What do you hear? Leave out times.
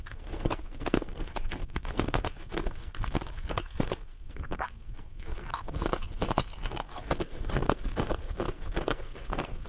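Thin clear ice shells bitten and chewed close to a clip-on microphone: a steady run of sharp crunches and cracks.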